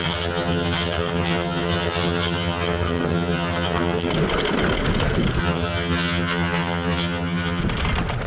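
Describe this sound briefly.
Bicycle riding along a street: steady tyre and road noise with light ticking from the chain and freewheel.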